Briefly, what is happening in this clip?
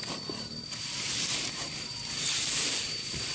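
Dry bamboo fence slats rustling and knocking together as they are pulled down and carried, in two long louder stretches with a few sharp clacks. A steady high-pitched insect trill goes on behind it.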